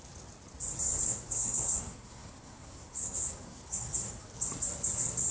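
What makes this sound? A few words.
cricket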